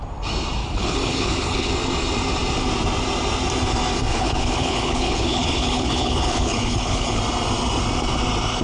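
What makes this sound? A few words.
power tool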